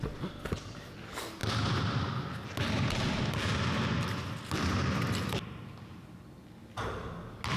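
Basketball thudding on a hard gym floor: a run of loud thuds one to two seconds apart, each followed by a long echo in the large, empty gym.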